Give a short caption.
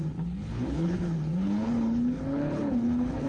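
Ferrari race car's engine heard from inside the cockpit.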